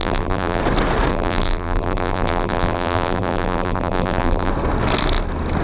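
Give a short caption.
Motorcycle on the move.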